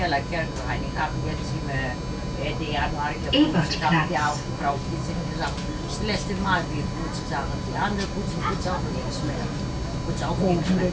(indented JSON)
{
  "title": "Neustadt-Nord, Köln, Deutschland - Eine Krähe hackt der anderen kein Auge aus",
  "date": "2012-03-02 19:14:00",
  "description": "Two old ladys talk, complaining about neighbours who not clean the staircase properly and the former German president receiving a lifelong payment. Vontage Helge Schneider/Loriot.",
  "latitude": "50.95",
  "longitude": "6.97",
  "altitude": "52",
  "timezone": "Europe/Berlin"
}